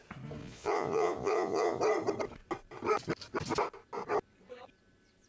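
A dog barking repeatedly in quick bursts, mixed with a person's voice, dying down about four and a half seconds in.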